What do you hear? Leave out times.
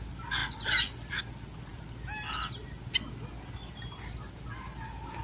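Birds calling.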